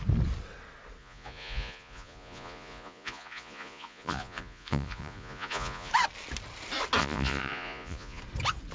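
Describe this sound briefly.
Canoe being paddled across a pond: irregular paddle strokes splashing and dripping, with occasional knocks against the hull.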